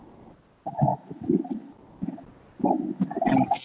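Muffled, indistinct low sounds in short bursts, heard over a video-call audio feed.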